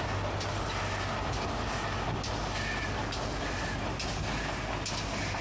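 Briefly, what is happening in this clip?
Trains passing on the line.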